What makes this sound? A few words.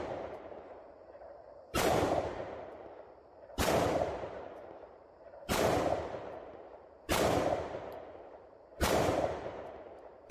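pistol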